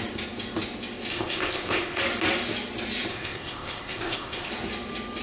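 Silicone spatula stirring and scraping granulated sugar and salt around a hot frying pan, a gritty scratching with a few sharper taps against the pan about one and a half to two and a half seconds in. The sugar is just starting to melt and brown into caramel.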